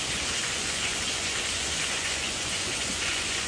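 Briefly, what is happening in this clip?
Steady rain falling, an even, unbroken hiss with no let-up and no single drops or thunder standing out.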